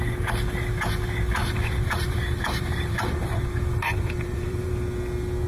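Homemade single-cylinder, single-acting pneumatic piston engine running slowly, with a sharp click from each stroke about twice a second. The clicks stop after a louder one a little over three and a half seconds in, leaving a steady hum.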